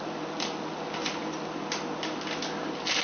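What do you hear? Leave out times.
Plastic bag of shredded parmesan cheese being handled and opened by hand: scattered short crinkles and clicks of the plastic.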